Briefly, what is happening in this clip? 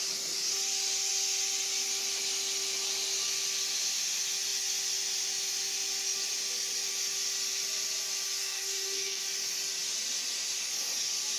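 Omni 6090 CNC router spindle milling 18 mm MDF: a steady pitched hum from the spindle over a loud hiss of the bit cutting the board.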